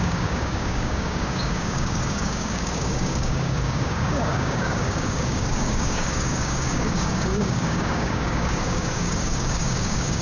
Chem. des Tigneux, Chindrieux, France - Dans l'herbe.
Période de sécheresse l'herbe rase est comme du foin il reste quelques criquets, les bruits de la vallée en arrière plan, le clocher de Chindrieux sonne 18h passage d'un avion de tourisme.